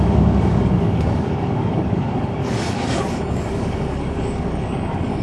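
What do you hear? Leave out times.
Caterpillar C9 ACERT diesel engine of an articulated Neoplan AN459 transit bus, heard from on board as a steady hum while the bus drives.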